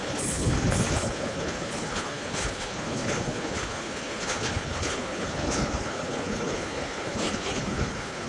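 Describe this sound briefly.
Container freight train rolling past behind an electric locomotive: a steady rumble of steel wheels on rail.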